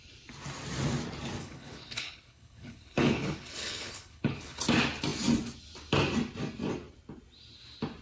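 A metal layout square being slid and set down on duct board: scraping with several sharp knocks and clunks, the loudest about three and five seconds in.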